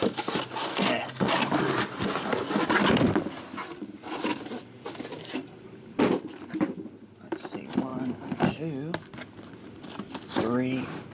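Shrink-wrapped card boxes being slid out of a cardboard shipping box, with dense scraping and rustling, then a single knock about six and a half seconds in as a box is set down on the table.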